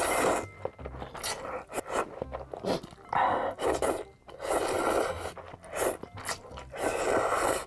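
Close-miked slurping of noodles from a spicy red broth: about four long, loud slurps, with smaller mouth and chewing sounds between them.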